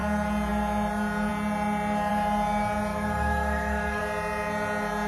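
Hockey arena goal horn, the Cincinnati Cyclones' horn in use since 2018, sounding one long steady blast with a low rumble underneath.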